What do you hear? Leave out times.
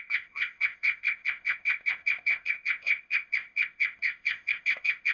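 Cockatiel singing: long runs of rapid, evenly repeated short chirping notes, broken by brief pauses.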